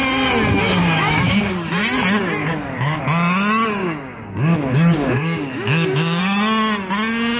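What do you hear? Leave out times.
Radio-controlled buggy's motor revving up and easing off again and again as the car drives around, its pitch climbing, holding high and dropping in repeated runs.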